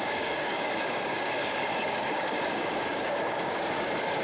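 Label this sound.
freight train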